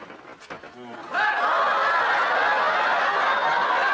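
Studio audience laughing, breaking out suddenly about one and a half seconds in and holding loud and steady. Before it come a few light knocks.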